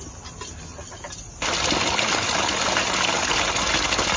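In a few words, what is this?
water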